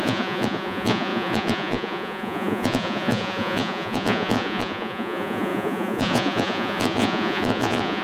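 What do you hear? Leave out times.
Aerial firework shells bursting in a continuous barrage.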